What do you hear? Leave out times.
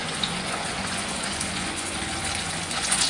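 Pieces of pork sizzling in hot cooking oil in a nonstick wok, stirred with a wooden spatula that knocks against the pan now and then.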